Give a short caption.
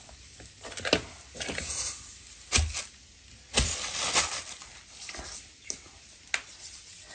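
Halved potatoes being handled over a metal bowl: intermittent short scrapes and sharp knocks, with a few louder clacks.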